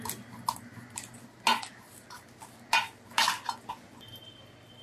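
A small steel bowl and fingers clinking and knocking against a steel plate while a crumbly sesame-peanut-jaggery mixture is pressed flat: a run of about eight irregular sharp knocks over the first four seconds.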